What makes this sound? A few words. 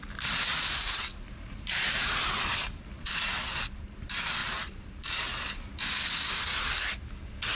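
trowel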